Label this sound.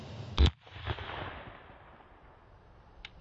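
rifle shot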